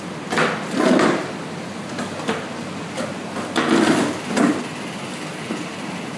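Handling noises on a tabletop: four brief scuffs and knocks as hands work a rolled towel and pick up small tools. Two come about half a second in and two more around three and a half seconds in.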